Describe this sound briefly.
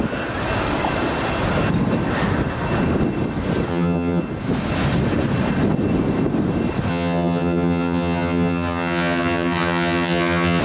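Double-stack container well cars rolling past close by: a steady rumble of steel wheels on the rails, with scattered clatter.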